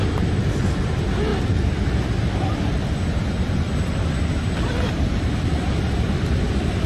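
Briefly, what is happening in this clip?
Electric motor and gears of a Redcat Gen7 RC rock crawler whining.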